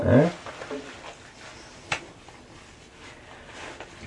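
Hands lathering a wet Great Dane puppy's soapy coat in the bath: faint rubbing and squishing, with a single sharp click about two seconds in.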